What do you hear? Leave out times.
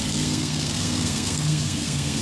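Mini rod pulling tractor's engine idling steadily as it rolls into position.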